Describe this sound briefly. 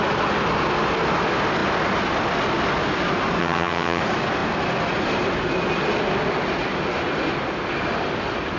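Jet engines of a Boeing 787-8 airliner on landing approach.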